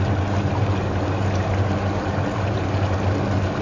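Steady sizzling hiss of bone-in chicken cooking in oil and its own juices in a large metal pot, with a low steady hum underneath.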